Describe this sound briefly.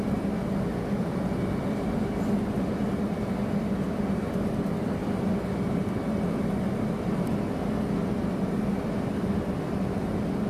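Cabin noise inside a jet airliner taxiing.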